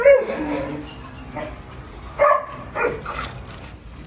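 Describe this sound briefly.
A 15-week-old Belgian Malinois puppy whining and yipping in short bouts, worked up during ball-drive training.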